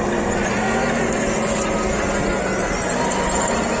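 Electric motors and geartrains of radio-controlled scale trucks running, a steady whir with faint held tones.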